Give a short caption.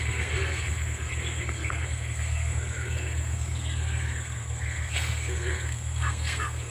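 Birds chirping and calling here and there.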